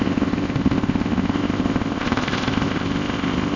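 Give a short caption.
Model power tiller's DC motor and gear train running steadily, a loud even hum with occasional short clicks, as the iron wheels churn through mud.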